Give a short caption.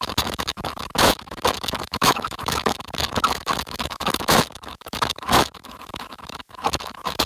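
Tyres rolling and scraping over a rough dirt and stone trail on a fast downhill descent, with frequent sharp knocks and rattles as the ride jolts over bumps.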